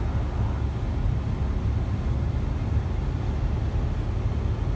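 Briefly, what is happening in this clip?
Steady low road and engine rumble inside a moving vehicle's cabin.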